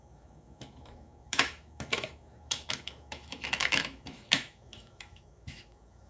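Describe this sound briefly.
Hands moving foam toy letters and numbers on a hard surface.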